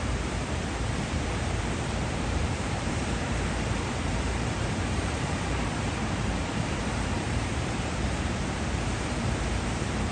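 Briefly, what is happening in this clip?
Steady low rumble of city background noise, an even wash with no distinct events.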